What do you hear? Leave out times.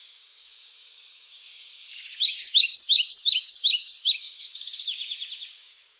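Songbirds singing: quick series of repeated high chirping notes and trills, coming in phrases with brief pauses between them.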